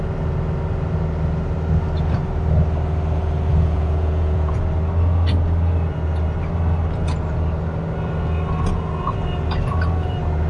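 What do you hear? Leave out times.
Kubota RX-503S mini excavator's diesel engine running steadily from inside the cab while the arm digs and moves earth, with a few short clicks and knocks.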